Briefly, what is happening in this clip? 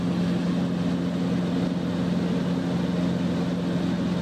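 Robinson R22 Beta II helicopter heard from inside the cabin in flight: the steady drone of its Lycoming four-cylinder piston engine and rotors, with a strong low hum held at one pitch throughout.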